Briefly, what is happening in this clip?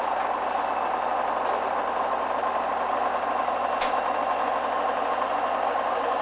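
Hoover front-loading washing machine on its spin cycle.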